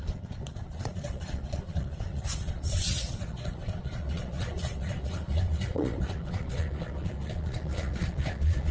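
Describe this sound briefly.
ALCO-design WDM-3A diesel-electric locomotive approaching and passing, its deep engine rumble growing steadily louder, with a rapid clatter of wheels on the rails as the train goes by.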